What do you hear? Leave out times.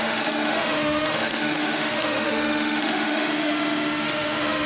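Steady motor hum with a fixed low tone over an even hiss.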